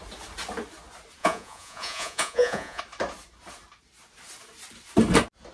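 Irregular knocks, clicks and light clatter of a wooden rack frame and hand tools being handled against a wall, with a louder thump about five seconds in.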